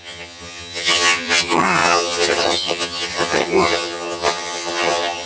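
Scuffing, crackling and knocking of a person clambering out of a hollow tree trunk over dry bark and leaf litter, starting about a second in, with a brief vocal sound about one and a half seconds in.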